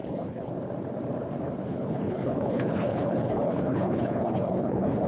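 Steady rushing noise of wind on the microphone aboard a fishing boat at sea, growing a little louder about two seconds in.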